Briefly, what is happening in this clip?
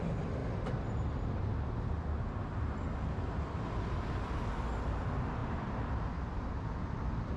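Urban road traffic close by: cars and heavy vehicles passing.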